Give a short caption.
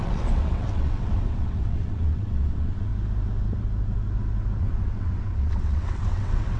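Toyota Prado's engine and tyres heard from inside the cabin as it pulls away and drives over soft beach sand.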